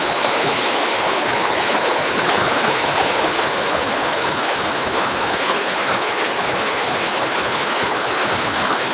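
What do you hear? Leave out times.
Waterfall: water cascading over a stepped dam wall and rocks into a pool, a steady rushing noise.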